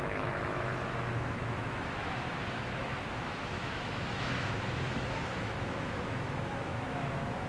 City Terrace Night 2
Night in Athens from a terrace. This is the stereo version of a DMS recording.
night, bus, field-recording, traffic, ambience